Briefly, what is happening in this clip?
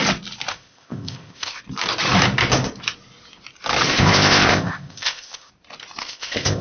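Protective plastic film being peeled off acrylic (Plexiglas) panels: ripping, crinkling pulls in repeated bursts.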